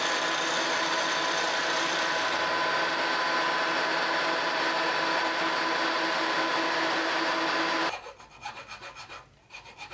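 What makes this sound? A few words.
milling machine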